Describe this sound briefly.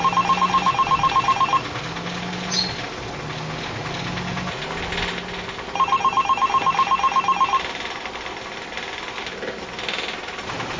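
Smartphone ringing for an incoming call.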